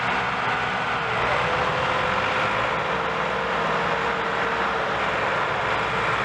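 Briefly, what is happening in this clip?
Massey Ferguson tractor diesel engines running hard under heavy load as the tractors strain against each other and a loaded sugarcane trolley. It is a loud, steady labouring note whose pitch sags slightly a few times.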